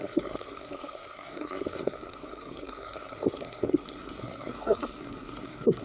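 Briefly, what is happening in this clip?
Underwater sound heard through the camera housing on a speargun.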